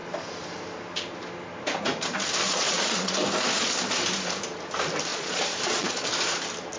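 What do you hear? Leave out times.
A covered casserole dish being put into a refrigerator: a couple of knocks as it is handled.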